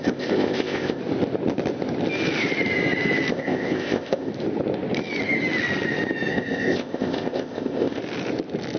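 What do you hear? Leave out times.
Many fireworks going off at once in a continuous barrage of bangs and crackling.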